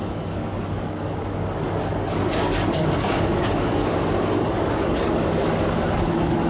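Heights elevator's car and landing doors opening with a quick run of clicks and clunks about one and a half to two and a half seconds in. After that, the louder, steady rumble and hum of the subway station comes in through the open doorway.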